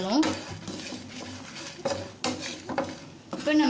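A spatula stirring and scraping dry-roasting grated coconut, dried red chillies and whole spices around a nonstick pan, with a few sharp clicks of the spatula against the pan about two to three seconds in.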